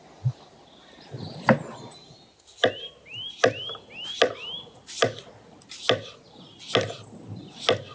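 Kitchen knife slicing a raw potato into rounds on a wooden cutting board: the blade knocks sharply on the board about eight times, at a steady pace of a little more than one a second, starting about one and a half seconds in.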